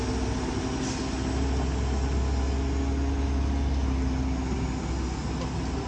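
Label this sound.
engine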